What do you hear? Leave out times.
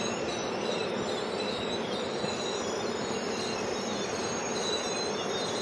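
Incheon Subway Line 1 electric multiple unit running past on the track: a steady rumble of wheels on rail, with faint high whining tones that drift slightly in pitch.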